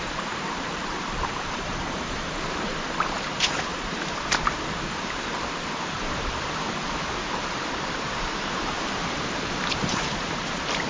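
Shallow river riffle running steadily over a rocky bed, an even rush of water, with a few faint ticks about three and a half and four and a half seconds in and twice more near the end.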